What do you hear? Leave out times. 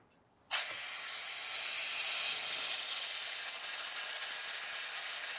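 Compressed air hissing out of a paint pressure pot as its 50 PSI is released through the valve.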